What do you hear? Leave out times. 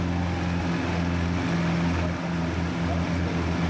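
Lamborghini Aventador V12 idling steadily.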